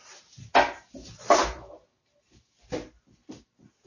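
Movement sounds of a solo cane self-defense drill: two sharp, loud rushes of noise about a second in and again half a second later, then a few faint knocks.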